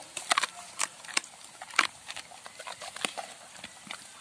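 A dog chewing food in its mouth, with irregular sharp crunches and clicks, several close together in the first two seconds and a louder one about three seconds in.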